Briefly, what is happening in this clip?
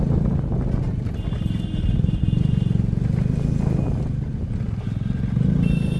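Motorcycle engine running steadily while riding in city traffic, with horns tooting.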